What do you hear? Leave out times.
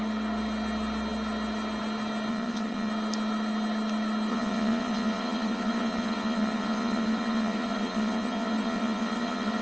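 Steady low droning hum with overtones, swelling and fading slowly.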